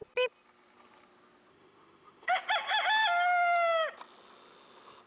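Silver Gray Dorking rooster crowing once, about two and a half seconds in: a few quick choppy notes, then a long held note that drops off at the end. Two short sharp calls come right at the start.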